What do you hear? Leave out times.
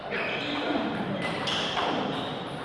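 Voices talking in a large echoing sports hall between table tennis games, with a few light taps and pings of a celluloid ball.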